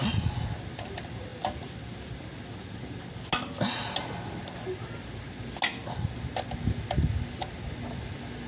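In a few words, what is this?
hand tools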